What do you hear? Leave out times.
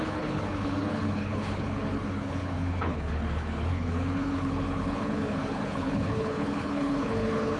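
CAT 907H2 compact wheel loader's diesel engine running steadily while the machine manoeuvres, its pitch drifting slightly with throttle.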